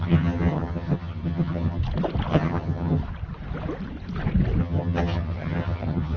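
Kayak paddle strokes: the blades dipping and pulling through calm water with irregular splashing and dripping, with some wind on the microphone.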